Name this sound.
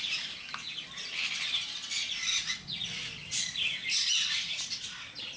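bird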